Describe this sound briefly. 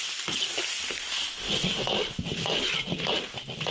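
Long metal ladle scraping and clanking against a large iron wok in quick, irregular strokes as sliced meat is stir-fried and tossed over a wood fire, with hot-oil sizzling underneath.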